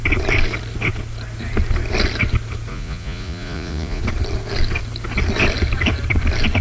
The Old Fire Station, Oxford, Oxfordshire, UK - Sonic Spindling at 'Playground on Fire'
This is the sound of my sonic spindle spinning yarn, as recorded through my little peavey mixing desk, and 'collected' by my Jez Riley French contact microphones. To explain a bit the context: 'Playground on Fire' was an event co-ordinated by my good comrade Stavroula Kounadea, which involved many artists taking over the Old Fire Station in Oxford for a day, to present myriad performances of all kinds in a day long ART extravaganza. I took this opportunity to develop the 'sonic spindling' concept which I developed in 2012, and set about turning a landing area by the stairs into a spindling performance area. My sonic spindle is a support spindle (i.e. it spins while balancing on a surface) which I made out of a double-pointed needle, some epoxy putty, and a selection of bells. I spin this device like a little spinning top inside a wooden bowl, to which I attach some contact microphones with blu-tack.